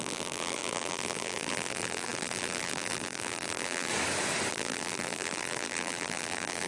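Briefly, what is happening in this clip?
Fast-flowing creek water rushing steadily through a riffle of white water.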